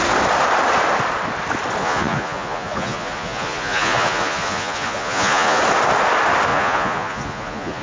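Sea waves breaking and washing up a shingle beach, surging twice about five seconds apart, with wind buffeting the microphone.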